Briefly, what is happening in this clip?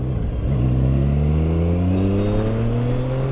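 Triumph Street Triple 765 RS's inline three-cylinder engine accelerating under steady throttle.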